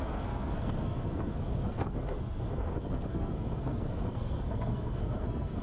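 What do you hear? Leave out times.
Wind buffeting the microphone of a camera on a road bicycle moving at about 25–29 mph: a loud, steady rush and rumble.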